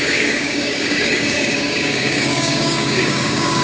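Freight train of open-top hopper cars rolling past, with the steady rumble and rattle of steel wheels on rail. Near the end the low hum of an approaching BNSF diesel locomotive's engine grows in.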